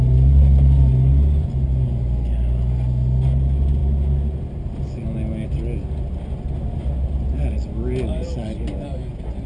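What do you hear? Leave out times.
Engine of a 1960 Willys Station Wagon heard from inside the cab, running at low speed as the wagon drives over slickrock, its drone rising and falling with the throttle.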